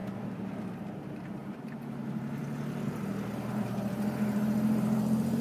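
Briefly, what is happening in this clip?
Off-road 4x4's engine heard from inside the cabin while driving on soft sand.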